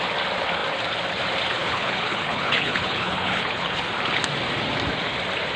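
Steady splashing of water pouring from a pipe into a tarp fish pond: the outflow of the pond's pumped water circulation.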